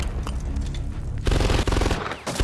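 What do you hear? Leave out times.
Rapid automatic gunfire, movie-style.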